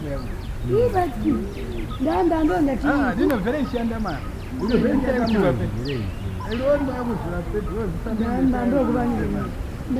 Sebungwe River Mouth, Binga, Zimbabwe - Near the fishpond of the Tuligwasey Women
Ambience at our arrival near the new fishpond build by the Tuligwazye Women's Group. Zubo Trust has been supporting the women in this new project.
24 May 2016